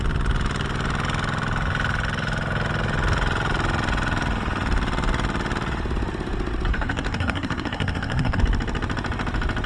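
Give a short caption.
Kubota ZT140 single-cylinder diesel engine of a two-wheel walking tractor running steadily with a rapid knocking beat. It is under load, pulling a sack-laden trailer through deep mud.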